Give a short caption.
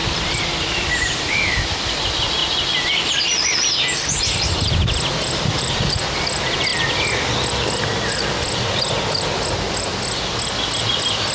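Birds singing and calling over a steady low background noise.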